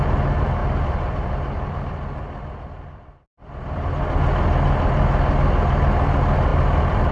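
A car engine running as a hatchback drives away, fading out to a brief silence about three seconds in. Then a similar steady motor-vehicle sound fades back in and holds steady.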